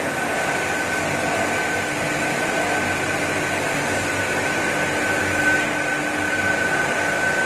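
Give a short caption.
Steady machinery hum with a constant high whine and a lower tone beneath it, from the motors of an industrial PVC film sheet-cutting machine running.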